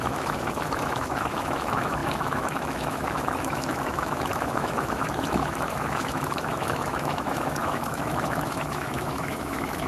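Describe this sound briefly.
Pot of green beans, potatoes and ham hock in broth at a rolling boil: steady bubbling.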